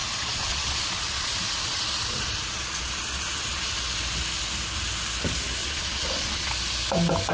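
Ground beef sizzling steadily in hot oil in a stainless steel pot. Near the end comes a quick run of sharp metallic clinks against the pot as chopped onion is tipped in.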